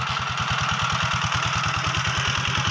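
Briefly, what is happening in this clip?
Two-wheel hand tractor's engine running steadily under load as it pulls cage wheels through wet rice-field mud.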